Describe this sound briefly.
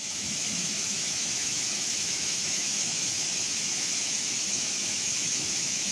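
Courtallam Main Falls in flood, heavy water plunging onto rock and a paved pool.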